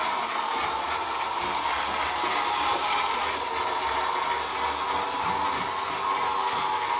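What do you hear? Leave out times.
Märklin gauge 1 BR 80 model steam locomotive running around its track: the steady whir of its electric motor and gears, with the wheels running on the metal rails.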